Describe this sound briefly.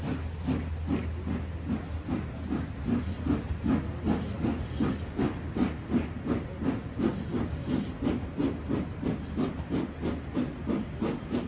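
Steam locomotive pulling away with its train.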